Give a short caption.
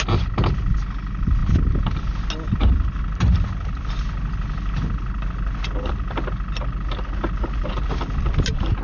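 The towing SUV's engine running with a steady low rumble, with scattered sharp clicks and knocks.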